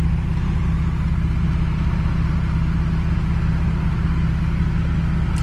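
Steady low hum of engine and road noise inside the cabin of a moving car.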